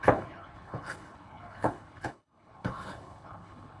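Cleaver slicing shallots on a bamboo cutting board: four last knife strokes, more spaced out than a steady chop, the first and last two sharpest. About three seconds in comes a brief soft scraping as the sliced shallots are gathered off the board.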